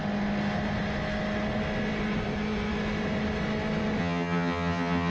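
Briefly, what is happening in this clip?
Motorcycle engine running at a steady cruising speed, its note holding nearly constant with only slight rises and falls in pitch.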